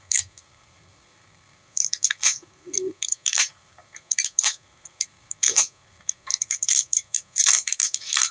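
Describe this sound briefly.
Clear cellophane wrapping being cut with scissors and peeled off a stack of trading cards.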